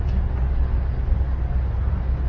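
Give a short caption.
Cabin noise inside an intercity coach at highway speed: a steady low rumble of engine and road noise that holds even without changing.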